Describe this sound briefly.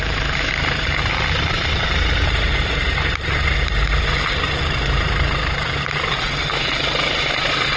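Helicopter engine and rotor noise with wind rushing over the microphone during a hoist.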